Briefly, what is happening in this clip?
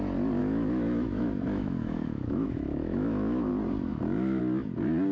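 Dirt bike engine heard up close from on the bike, revving up and down over and over under throttle while riding a hill.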